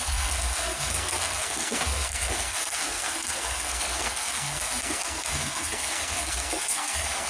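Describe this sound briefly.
Steady background hiss with a low rumble that comes and goes, and a few light clicks as a small diecast toy car is handled.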